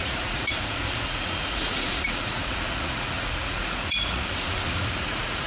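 Metal hydraulic pump parts clinking as a valve plate is fitted to the pump housing by hand: three sharp, short metallic clinks, each with a brief ring, spread over a few seconds against a steady background hiss.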